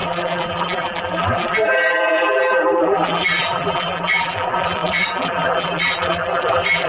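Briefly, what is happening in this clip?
Norfolk Southern freight locomotive's multi-chime air horn sounding a long blast, a short one and another long one, over the steady running noise of a double-stack container train passing. After the last blast the cars keep clattering by on the rails.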